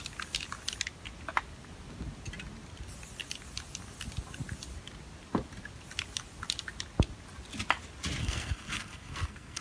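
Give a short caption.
Spray-paint cans and paper being handled on a worktable: many quick clicks and taps.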